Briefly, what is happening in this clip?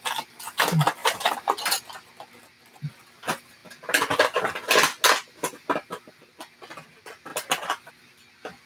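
Plastic-and-cardboard toy package being handled and worked at.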